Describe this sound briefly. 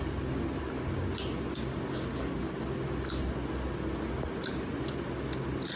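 Close-miked mouth sounds of a person eating curry and rice by hand.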